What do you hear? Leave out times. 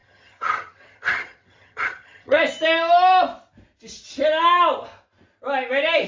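A man's loud wordless vocal exhalations and grunts in quick bursts, with sharp breaths in between, as he throws punches and elbows while out of breath.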